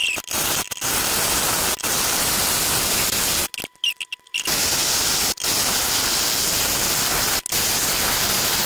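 Steady hiss of a thin stream of tap water running over a glass pane in a sink, cooling a glass-drilling bit. The hiss cuts out abruptly several times, longest for about a second around three and a half seconds in.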